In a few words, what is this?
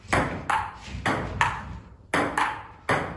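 ping-pong ball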